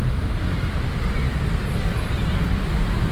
北屯公園, Beitun Dist., Taichung City - Walking in the Park
Walking in the Park, traffic sound, Childrens play area, Binaural recordings, Sony PCM D100+ Soundman OKM II
1 November 2017, ~18:00